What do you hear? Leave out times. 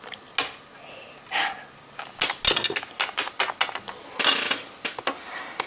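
Irregular clicks and taps of hard plastic Littlest Pet Shop figurines being handled and knocked together.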